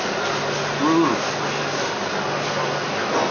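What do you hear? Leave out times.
A man eating noodles.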